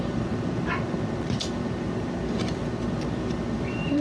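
Handling of a plastic jelly-candy packet: two sharp clicks close together about one and a half seconds in, with a fainter tick before them, over a steady low hum.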